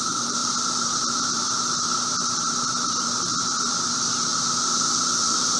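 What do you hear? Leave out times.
Chorus of Brood V seventeen-year periodical cicadas (Magicicada) singing: a steady, even drone with a high and a lower pitch together, swelling gently now and then.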